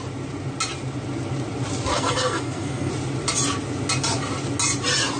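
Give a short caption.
Metal spatula scraping and sliding across a wok, several irregular strokes, as pieces of egg-and-clam omelette are lifted out, with a light sizzle from the hot pan.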